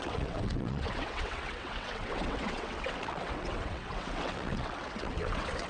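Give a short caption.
Sea water sloshing and splashing around a horse wading through the shallows, with wind buffeting the microphone.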